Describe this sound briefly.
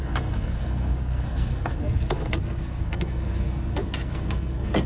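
Fishing boat's engine running with a steady low hum, with scattered light clicks and taps.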